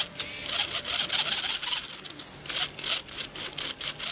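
Homemade RC car's small geared DC motor and wheels running over a tile floor: a rapid, irregular rasping rattle.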